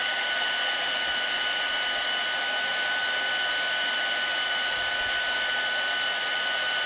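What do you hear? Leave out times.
Hair dryer blowing steadily on high, a constant rush of air with a thin steady whine, heating self-adhesive vinyl film to soften it so it can be shaped around the edge.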